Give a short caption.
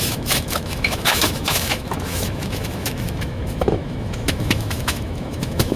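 Irregular clicks, knocks and short scrapes of metal being handled on a bare steel griddle plate.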